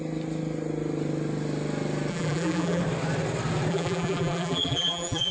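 A motor vehicle engine running nearby, a steady hum that grows gradually louder. A few short high chirps come near the end.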